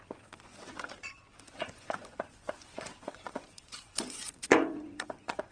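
Dry firewood sticks clicking and knocking against one another and the metal fire pan as they are arranged on the ash, an irregular run of sharp taps with a louder scraping burst a little past four seconds in.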